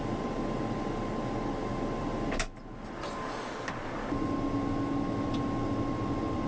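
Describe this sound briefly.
Combine harvester engine running steadily, heard from inside the cab.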